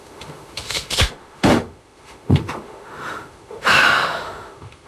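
Several soft knocks and thumps in a small room, then a hiss lasting about half a second near the end.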